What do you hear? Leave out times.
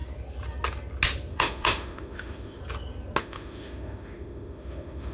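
Sharp plastic clicks and snaps of a toy Desert Eagle-style pistol's slide and trigger mechanism being worked by hand, often in pairs or quick clusters with short pauses between.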